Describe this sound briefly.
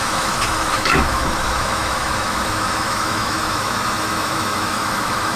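Steady hiss of a hot air rework station blowing on the circuit board to melt the high-temperature lead-free solder under a USB port.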